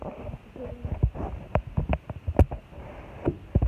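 Handling noise from a phone being moved about over a guinea pig cage: irregular soft knocks and thumps, several to the second, with a few sharper clicks near the middle and near the end.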